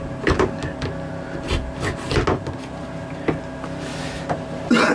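Scattered clicks and knocks of a hand tool and clear vinyl hose being handled on a wooden board, with a louder pair of knocks near the end.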